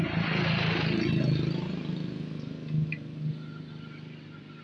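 An engine running, with a steady hum; it is loudest about a second in and then fades away.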